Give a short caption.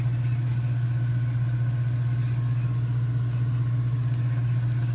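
A steady low hum at an even level throughout, with a faint sizzle of lumpia deep-frying in oil underneath.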